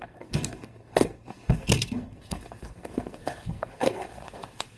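A small cardboard box being cut open with scissors and its flaps pulled apart: a series of short, sharp cardboard crackles and taps, the strongest about a second in, about two seconds in, and about four seconds in.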